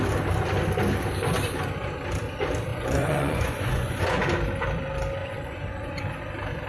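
JCB 3DX backhoe loader's diesel engine running under hydraulic load as the arm swings down and the bucket digs into soil, with a single sharp knock about three and a half seconds in. The engine is quieter in the second half.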